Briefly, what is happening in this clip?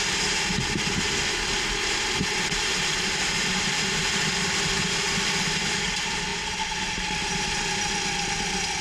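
Racing kart heard from onboard at speed: its engine and chain drive running with a steady mechanical rattle, the engine pitch rising and falling several times as it accelerates and slows through the corners.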